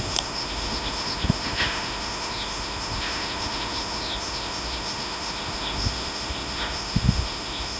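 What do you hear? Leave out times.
Many small birds chirping and singing continuously in a dense, high-pitched chorus over open fields.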